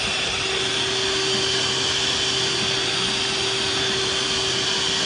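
Imarflex IMX-345S electric stand mixer's motor running at a steady speed with a constant whine, its beaters turning in the stainless steel bowl. It starts abruptly and stops sharply at the end.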